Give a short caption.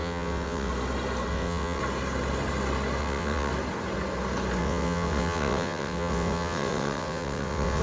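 JCB backhoe loader's diesel engine working hard as its front bucket pushes soil and rock along a dirt road, steadily growing louder as the machine draws close.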